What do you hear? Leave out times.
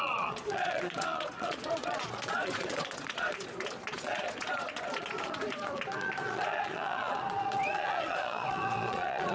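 A group of footballers shouting and chanting together in a victory huddle after a cup-final win, with many voices at once and sharp claps throughout.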